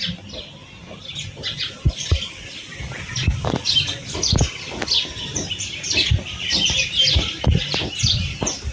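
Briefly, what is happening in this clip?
Birds chirping quietly: a dense run of short, high chirps, with a few scattered faint clicks.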